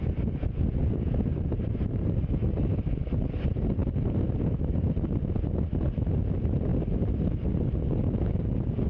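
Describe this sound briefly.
Mazda MX-5 race car heard from onboard at racing speed: its engine running hard under a steady, loud blanket of mechanical and road noise.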